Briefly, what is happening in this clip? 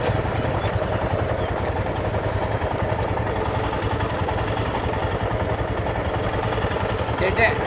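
Royal Enfield single-cylinder motorcycle engines idling steadily at a standstill.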